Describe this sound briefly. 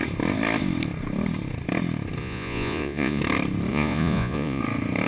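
Suzuki LT-R450 race quad's single-cylinder four-stroke engine revving under hard riding, its pitch rising and falling with the throttle.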